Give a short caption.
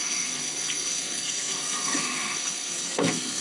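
Kitchen tap running steadily onto a raw turkey in a stainless steel sink, with a few knocks as the bird is handled.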